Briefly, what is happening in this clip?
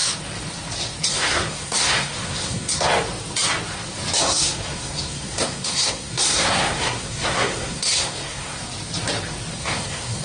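Peanuts deep-frying in oil in a metal wok, a steady sizzle, with a metal spatula scraping and knocking against the wok as they are stirred.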